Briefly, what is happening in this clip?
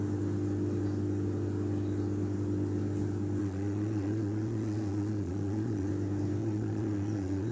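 Aquarium filter pump running with a steady low hum.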